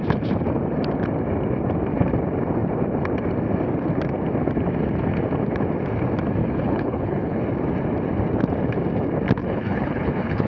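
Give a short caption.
Dogsled runners sliding fast over packed snow: a steady hiss and rumble, with wind buffeting the microphone and scattered sharp clicks.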